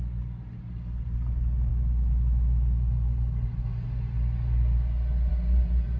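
Car engine idling, a low steady hum heard inside the cabin.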